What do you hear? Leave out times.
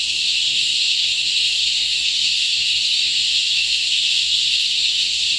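Chorus of insects droning steadily at a high pitch.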